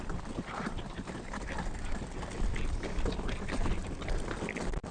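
Footsteps and small wheels on a gravel path: an irregular run of scuffing steps from several walkers and dogs, with the wheels of dog wheelchairs and a pushed wagon rolling over the stones.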